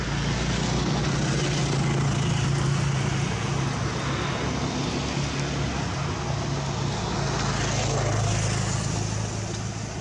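Road vehicles passing with a low engine hum, one swelling and fading about a second in and another rising and falling around seven and a half seconds in.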